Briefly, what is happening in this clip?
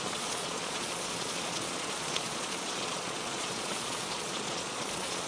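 Steady rain falling onto wet ground: an even, constant hiss with fine drop ticks.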